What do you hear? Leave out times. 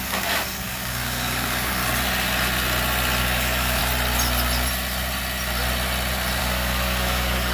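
Heavy diesel engine of earthmoving machinery running steadily at a low pitch, its level shifting slightly a few times.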